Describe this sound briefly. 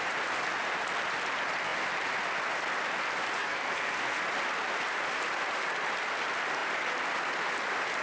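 Large concert-hall audience applauding: steady, dense clapping from many hands.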